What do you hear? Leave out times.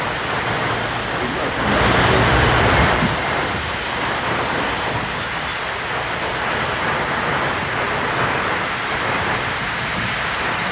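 Traffic on a street going by.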